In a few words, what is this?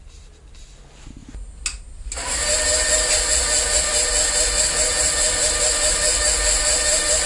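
lathe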